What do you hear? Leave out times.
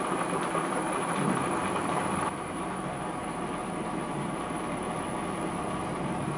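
TV-7M school lathe running with a countersink in its spindle, cutting a chamfer into a metal bar held in a milling-attachment vise.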